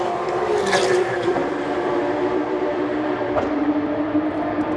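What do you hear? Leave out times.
Racing car engine heard across the circuit.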